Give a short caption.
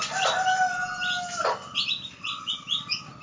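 A small flock of free-range chickens clucking and squawking in clusters of quick, sharp calls.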